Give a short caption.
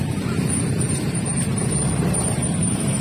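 Steady low outdoor rumble.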